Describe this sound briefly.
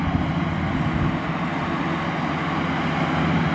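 Maxxi Bimo 102L rice combine harvester running steadily under load while cutting and threshing rice, a loud engine hum with the machinery's rattle on top. The level dips briefly a few times.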